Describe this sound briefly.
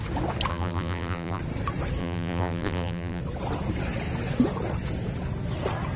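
Shallow seawater trickling and lapping as a person wades and works a hand in the water, with a few faint clicks.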